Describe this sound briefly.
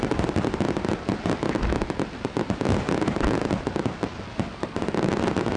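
Aerial fireworks barrage.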